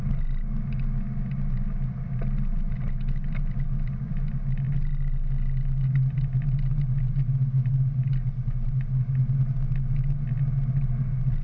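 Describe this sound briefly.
Ford Ranger pickup driving at a steady speed, heard from inside the cab: a steady low drone of engine and road noise.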